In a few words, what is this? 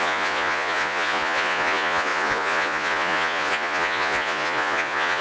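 applause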